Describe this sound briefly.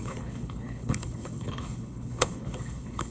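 Scattered light clicks and rustling of hands handling a LEGO robot, plastic parts and cables being pushed into place, over a steady low room hum.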